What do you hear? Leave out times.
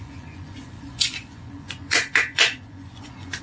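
Hard plastic toy parts clicking and snapping together as a small toy heart monitor is fitted onto its stand. A light click comes first.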